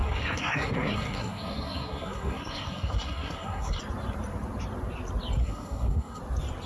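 Small birds chirping faintly in short quick phrases, over a low outdoor rumble with a few soft low thumps.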